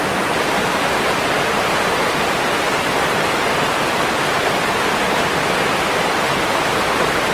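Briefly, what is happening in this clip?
A tall, narrow waterfall pouring down a rock face: a steady, even rush of falling water that never changes.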